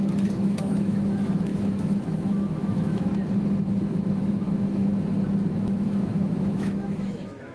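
Loud, steady low drone of a parked Airbus A320's running systems heard from inside the cabin, with a strong low hum and a few faint clicks over it.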